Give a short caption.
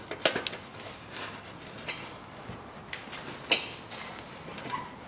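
A handful of sharp, separate metallic clinks and clanks from a socket ratchet and spanner working an exhaust pipe clamp bolt loose.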